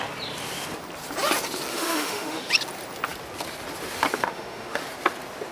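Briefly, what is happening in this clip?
A backpack being opened and rummaged through.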